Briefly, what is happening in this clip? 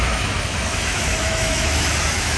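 Steady hiss of heavy rain mixed with city street traffic and a low rumble.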